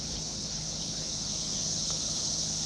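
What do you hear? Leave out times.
Brood X 17-year periodical cicadas singing in a dense chorus.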